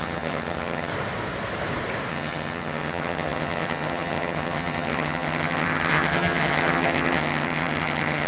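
Ocean surf washing over rocks and up the sand, a steady wash that surges louder about two-thirds of the way through as a wave runs in.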